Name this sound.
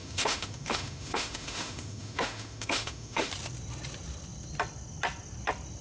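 hatchet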